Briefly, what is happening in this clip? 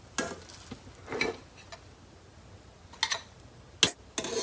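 A small wire-mesh strainer fishing dried sardines out of dashi in an aluminium pot, with half a dozen light clinks and taps of metal against the pot and a ceramic bowl.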